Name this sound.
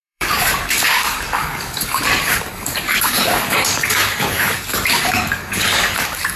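footsteps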